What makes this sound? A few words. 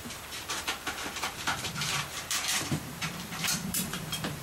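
cat paws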